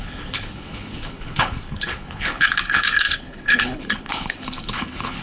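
Scattered small metal clicks and clinks from a key lockbox being handled and opened.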